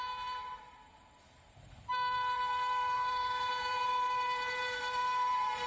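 WAP7 electric locomotive's air horn sounding as a high-speed express approaches: a short blast, a gap of about a second and a half, then one long blast. Near the end its pitch drops as the locomotive passes, with the rush of the train arriving.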